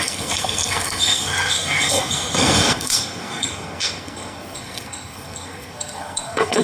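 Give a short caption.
Scattered sharp clicks and knocks of food and utensils being handled, with birds calling now and then in the background.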